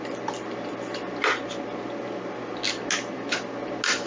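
A few sharp plastic clicks and taps from handling a Blu-ray steelbook in a plastic protective case, the loudest about one and a half seconds in and again near the end.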